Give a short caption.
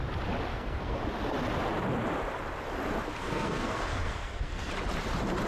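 Small Lake Superior waves washing up on a sand beach.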